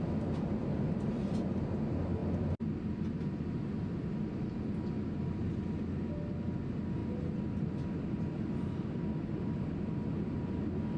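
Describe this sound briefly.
Steady cabin noise inside an Airbus A350-900 airliner in flight on its descent: a low, even roar of airflow and engines.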